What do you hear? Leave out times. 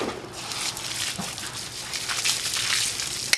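Water hissing from a garden hose onto hay nets, soaking the hay, with a few knocks and rustles of handling and a steady low hum underneath.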